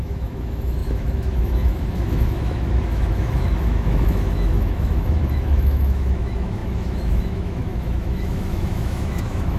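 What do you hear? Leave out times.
Scania OmniCity single-deck bus heard from inside the saloon.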